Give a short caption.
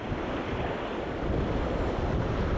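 Small surf washing up a sandy beach.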